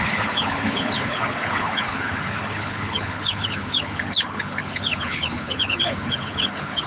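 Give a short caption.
A flock of ducklings peeping, many short high peeps overlapping throughout.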